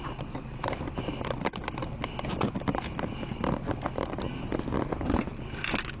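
Footsteps on pavement with irregular clicks and handling knocks over a steady low hum.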